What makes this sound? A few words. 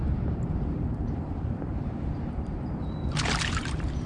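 water splash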